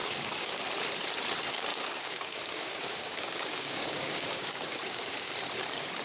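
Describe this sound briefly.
Heavy rain pouring down in torrents.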